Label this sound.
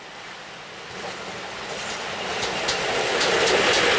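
electric locomotive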